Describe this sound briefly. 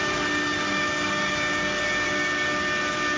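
A CNC router's 6 kW HSD spindle running and routing a particleboard panel, with dust extraction: a loud, steady machine noise with a constant whine of several pitches over a dense rushing noise.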